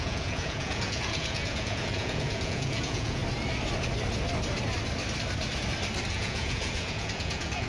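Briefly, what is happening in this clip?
Wind buffeting a phone's microphone on a fast-spinning fairground ride, as irregular low rumbling gusts throughout, over a steady din of fairground noise and voices.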